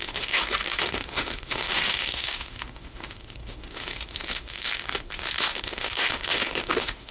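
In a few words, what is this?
card pack wrapper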